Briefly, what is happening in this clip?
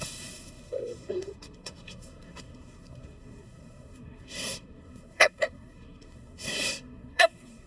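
Stifled, breathy laughter in a few bursts over the steady low rumble of a car's cabin.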